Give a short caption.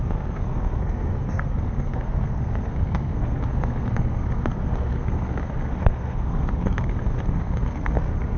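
Steady crackling hiss of the outdoor background through a trail camera's microphone.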